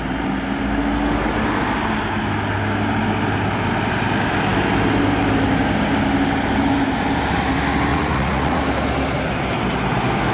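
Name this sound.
fire truck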